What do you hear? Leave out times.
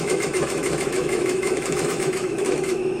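Industrial sewing machine stitching at speed as ribbon is fed under the needle, with a rapid even chatter.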